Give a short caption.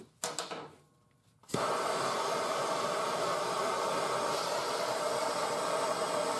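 Bernzomatic TS4000 hand torch burning with a steady hiss as it heats work-hardened body steel that is under pull.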